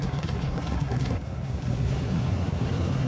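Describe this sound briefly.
Beck 356 Speedster replica's 1915 cc air-cooled flat-four with dual Weber downdraft carburettors and dual exhaust, driving and accelerating. The engine note rises and falls several times as it pulls through the gears and passes by.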